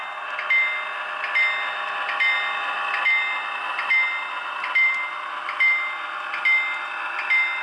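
HO scale BNSF SD9 model locomotive's onboard sound ringing its bell, a clear strike about once a second, over the steady running sound of its diesel engine as it moves through the yard.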